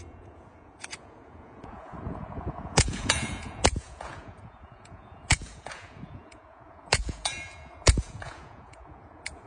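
Suppressed Taurus TX22 .22 LR pistol with a Sig SRD22x silencer, fired about eight times at an uneven pace. Each shot is a sharp crack, and some are followed by a brief metallic ring.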